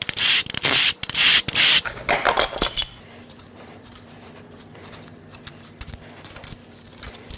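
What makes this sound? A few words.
ratchet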